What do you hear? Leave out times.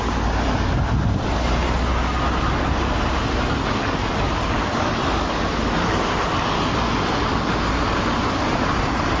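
Town street traffic.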